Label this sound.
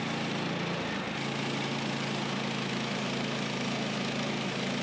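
sawmill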